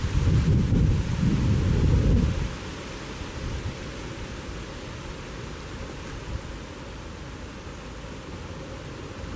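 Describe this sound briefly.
Wind buffeting the microphone.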